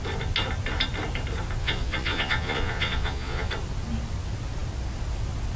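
Light, irregular metallic clicking and ticking as the hydraulic jack's pump cylinder is unscrewed by hand from the jack body, its threads turning out. The clicking stops about three and a half seconds in as the pump comes free.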